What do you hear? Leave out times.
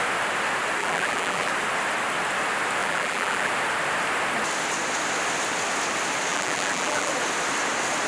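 Torrential rain pouring down steadily, a loud, even hiss of heavy rain on the ground and surfaces.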